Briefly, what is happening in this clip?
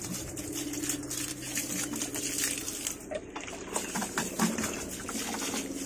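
Water poured from a hand-held vessel onto potted plants, splashing and pattering on leaves and soil, over a steady low hum.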